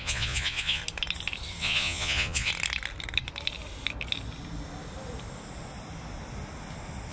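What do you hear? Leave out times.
Aerosol spray-paint can hissing in repeated short bursts, with clicks and rattles in between, as the can is used up to the last drop.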